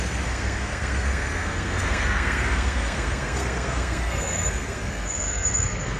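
Street traffic: a steady rumble of road noise, with a vehicle passing by about one and a half to two and a half seconds in.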